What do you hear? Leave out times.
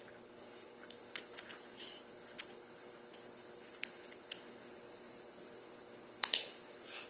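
Scattered light clicks and taps of the plastic sections of a Mercury outboard impulse fuel pump being handled and worked apart by hand while the old parts and gaskets are removed.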